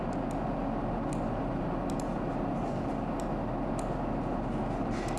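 Steady hiss of room noise with a low hum, and several faint, sharp computer mouse clicks scattered through it as points of a shape are moved and added.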